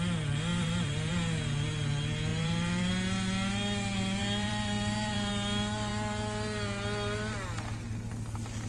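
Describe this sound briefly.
Chainsaw cutting through the trunk of a tall pine, its engine note dipping and recovering again and again as the chain bogs in the cut, over a steady low engine hum.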